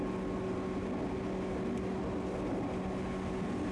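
Joetsu Line local electric train running at steady speed, heard from inside the carriage: an even rumble of wheels and running gear with a constant low hum and a fainter, higher steady whine.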